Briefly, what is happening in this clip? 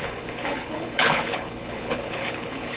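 A utensil knocking and scraping against a stainless steel pot while ground beef is stirred and chopped up with seasonings: irregular sharp clinks, some in quick runs of several.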